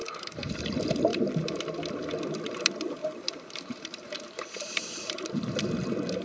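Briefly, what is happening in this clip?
Underwater sound of scuba diving.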